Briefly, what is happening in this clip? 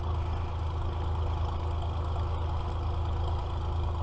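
Single-engine light aircraft's piston engine and propeller running at low power as the plane rolls along a grass strip after landing, heard as a steady low drone inside the cabin.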